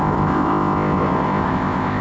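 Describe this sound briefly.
Heavy lorries driving past one after another: diesel engines running under a steady rush of tyres on the road.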